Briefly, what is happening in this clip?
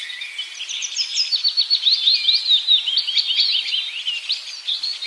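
Songbirds singing.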